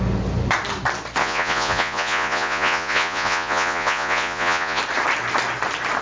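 Audience applauding, with many hands clapping at once, breaking out about a second in and holding steady.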